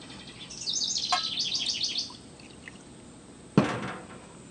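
A songbird singing a quick run of repeated high chirps for about a second and a half. About three and a half seconds in comes a single sharp clink, a spoon knocking against a small cup.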